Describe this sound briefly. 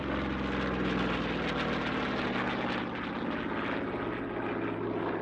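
Piston engines of World War II propeller fighters making low passes.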